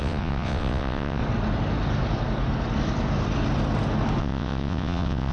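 Diesel locomotives of an approaching train running, a steady low rumble that grows slowly louder.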